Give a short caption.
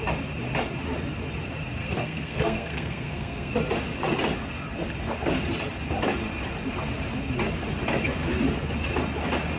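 Tezgam passenger train running on the track, heard from its rear coach: a steady rumble broken by irregular sharp clacks of the wheels over rail joints, with a thin steady high tone above.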